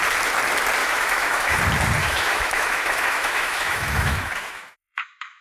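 An audience applauding steadily. The applause cuts off about four seconds in, and a few short, sharp sounds follow near the end.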